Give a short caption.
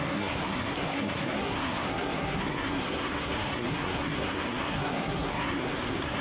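Steady outdoor city-square ambience: a continuous even hiss of traffic and general street noise, with a faint low hum underneath.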